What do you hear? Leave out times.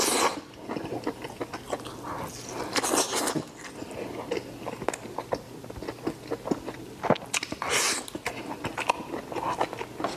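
Close-miked eating: a man biting and chewing braised beef held in his fingers, with wet smacking and clicking mouth noises and several louder sucking slurps.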